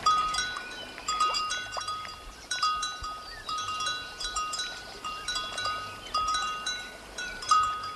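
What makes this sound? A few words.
rain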